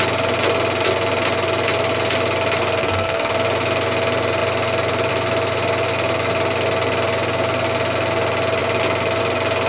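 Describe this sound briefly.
Film projector running steadily.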